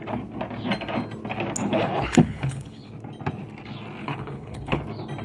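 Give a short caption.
Small metal hose fittings clicking and scraping in the hands as a braided stainless hose end is assembled with a fitting tool.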